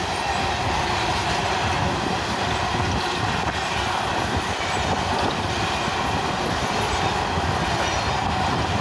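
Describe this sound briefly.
Freight train's coal cars rolling past close by: a steady rumble and clatter of steel wheels on the rails.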